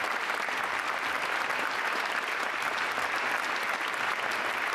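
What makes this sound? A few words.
applause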